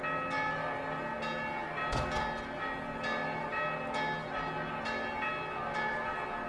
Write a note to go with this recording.
Recording of church bells of all churches in Bratislava center city ringing at the same time. This was a special occation on the day of state funeral of Slovakia's president Michal Kováč. Recorded from the top of Michael's Tower.